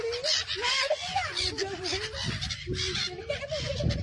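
A flock of gulls calling in many overlapping short squawks, with people's voices mixed in.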